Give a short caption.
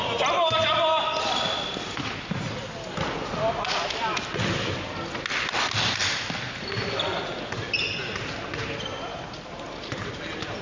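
Basketball game on a hardwood court: the ball bouncing, with short high sneaker squeaks on the floor and players calling out to each other.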